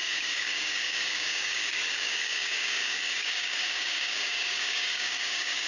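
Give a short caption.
Opened hard disk drive running with its cover off: a steady whirring hiss from the spinning platter and spindle, with a few faint ticks from the read/write head arm seeking across the platter.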